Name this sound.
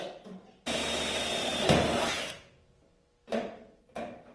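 power drill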